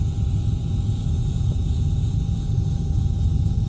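Steady low rumble of a small helicopter's engine and rotor, heard from inside the cabin in flight, with a faint steady whine above it.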